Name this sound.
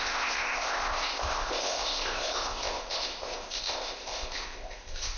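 applause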